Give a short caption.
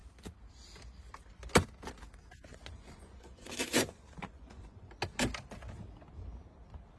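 Plastic clicks and knocks from a BMW E38 7 Series' rear centre armrest as its compartment lid is opened and closed and its console buttons are pressed.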